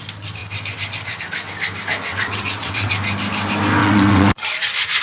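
Rapid hand scraping or sanding strokes, about five a second and growing louder, as the dirty turn-signal bulb socket is cleaned to restore its contact. A low hum builds beneath the strokes until a sudden cut about four and a half seconds in, after which the strokes continue slightly faster.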